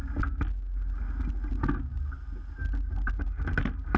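Rowing shell under way with a sweep-oar crew: a steady low wind rumble on the mounted camera's microphone and water along the hull, with sharp clunks from the oars in their oarlocks that come in clusters about every two seconds, in time with the strokes.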